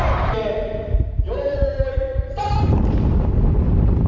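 Group of kendo practitioners shouting during unison sword-swing drills, with a few long, held shouts in the middle, over repeated thuds of bare feet on a wooden gym floor, echoing in a large hall.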